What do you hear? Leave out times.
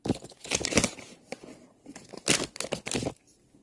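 Plastic and foil packaging crinkling and tearing as watch straps are unwrapped and handled, in irregular bursts of rustling with quiet gaps between.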